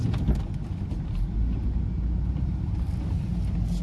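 Steady low rumble of a vehicle's engine and road noise, heard from inside the cabin while it drives.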